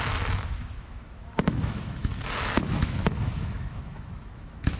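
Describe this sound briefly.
Fireworks display.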